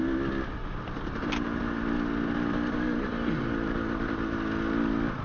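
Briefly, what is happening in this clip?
Trail motorcycle's engine pulling under load as it is ridden along a track, its pitch climbing and falling again and again, with brief dips where the throttle is closed or a gear is changed.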